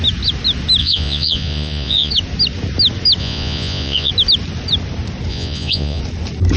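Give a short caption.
Baby chicks peeping.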